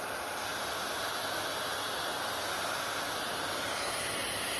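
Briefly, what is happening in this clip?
Handheld hair dryer blowing steadily.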